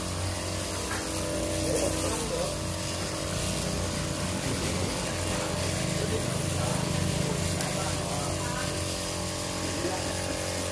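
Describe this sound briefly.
Motorized disinfectant sprayer running steadily, its pump motor holding one even hum under the hiss of spray from the wand as the carts are wetted down.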